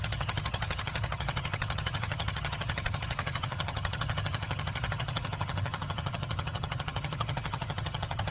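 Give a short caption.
Single-cylinder engine of a walk-behind rotary tiller running steadily under load as its tines churn the soil, a loud, rapid, even chatter of exhaust beats.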